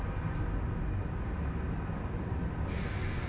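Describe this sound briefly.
Vintage electric suburban train running steadily along the track, heard from inside the driver's cab.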